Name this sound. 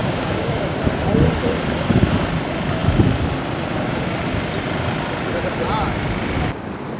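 surf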